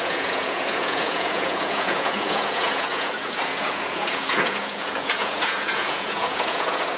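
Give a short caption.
Caterpillar demolition excavator working a hydraulic grapple into a concrete building: the engine runs steadily under a constant crunching and clattering of concrete breaking and rubble falling, with many sharp knocks.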